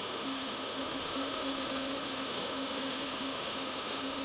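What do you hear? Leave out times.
MIG welding arc from an Everlast Cyclone 200e burning continuously on an open-root pipe weld, with no break in the arc. A steady hum runs under it.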